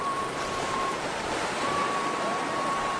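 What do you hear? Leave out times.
Small ocean waves washing and splashing against a rocky lava shoreline in a steady wash of water noise. Thin, high held tones come and go over it.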